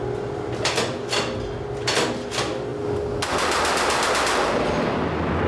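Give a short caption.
Belt-fed machine gun test-firing in full-auto.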